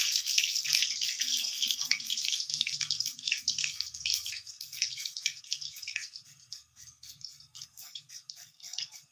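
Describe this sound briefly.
A few light clinks.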